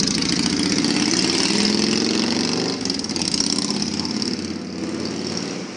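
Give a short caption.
Kawasaki Vulcan 88 (Vulcan 1500) V-twin engine idling with a steady pulsing beat.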